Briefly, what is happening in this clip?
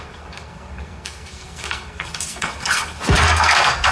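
A door being worked: a run of scattered knocks and clicks.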